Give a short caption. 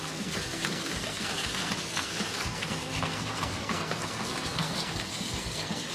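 Battery-powered Plarail toy trains running on plastic track: small geared motors whirring and wheels clicking over the rails.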